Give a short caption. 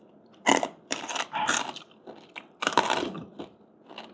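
Chewing and crunching of crispy fried pork skin, in irregular bites.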